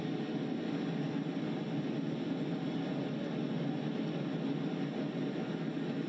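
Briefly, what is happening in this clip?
Fire engine running steadily to drive its pump, with water spraying from its hose.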